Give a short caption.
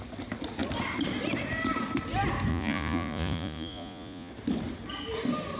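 Indoor soccer in a gymnasium.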